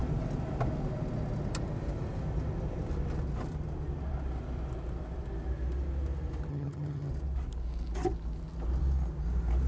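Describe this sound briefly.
Land Rover 90's 3.5-litre Rover V8 engine heard from inside the cab while driving.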